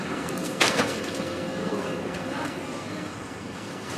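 Supermarket shopping cart rolling over a tiled floor with a steady rolling noise and a sharp clack about a second in.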